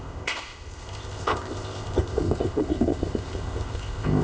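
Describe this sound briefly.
A pry bar tapping the water pump loose on a 2006 Pontiac G6's 3.5 V6.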